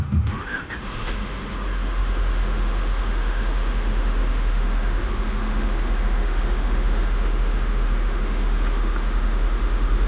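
1996 Honda Civic's 1.4-litre D14A2 four-cylinder engine running with the car standing still, heard from inside the cabin as a steady low rumble.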